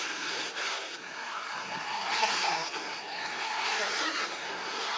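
Handheld electric circular saw cutting through a thick wooden plank. Its motor whine sags in pitch several times as the blade bites into the wood, then picks back up.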